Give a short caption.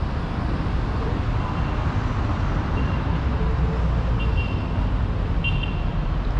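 Street traffic: a steady rumble of cars going by.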